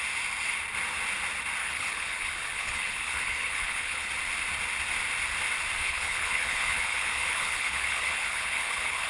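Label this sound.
wind noise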